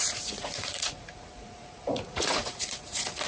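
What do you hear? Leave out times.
A paint-pouring turntable spinning with a painted canvas on it.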